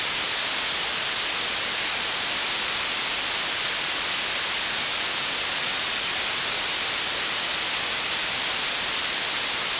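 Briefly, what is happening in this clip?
Loud, steady static hiss like white noise, starting abruptly out of silence and strongest in the treble, with nothing else heard in it.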